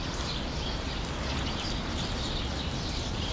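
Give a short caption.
Outdoor ambience: a steady low rumble under a constant flurry of high-pitched chirps from small birds.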